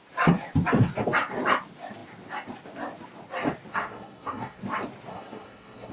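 An English Bull Terrier vocalising in short bursts as it spins around on a bed: a quick run of them in the first two seconds, then single ones spaced out.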